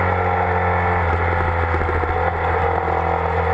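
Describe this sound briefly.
Motorcycle engine running steadily under way. Its note drops and rises in steps several times as the rider works the throttle and gears along a winding road.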